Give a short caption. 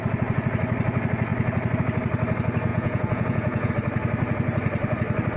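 Small engine of a motorized bangka (outrigger boat) running steadily under way, heard from on board.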